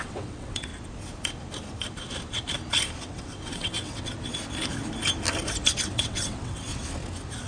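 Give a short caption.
A fine hand file scraping in quick, irregular strokes on the ring groove of a Harley 103 panhead big-bore piston. The groove is being dressed because detonation collapsed the piston and left the ring too tight to move freely.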